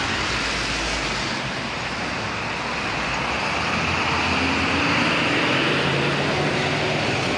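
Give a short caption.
Large bus driving past close by.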